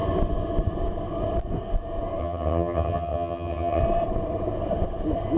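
Small electric motors of underwater scooters whining steadily, heard from underwater, over a low muffled rumble of churned water.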